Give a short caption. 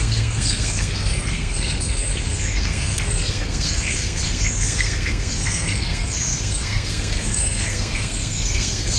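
Many birds chirping throughout in quick, mostly downward-sweeping calls, over the steady low rush of a waterfall.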